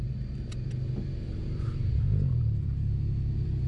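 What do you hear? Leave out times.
Honda Civic Type R FK8's turbocharged four-cylinder engine running steadily at low revs.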